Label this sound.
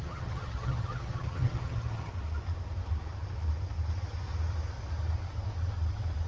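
train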